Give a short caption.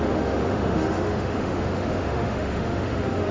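Steady rumble of engines from construction machinery and road traffic, with a low steady hum.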